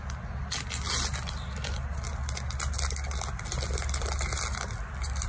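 Foil booster pack wrapper crinkling as it is handled and opened, a run of small irregular crackles over a low steady rumble.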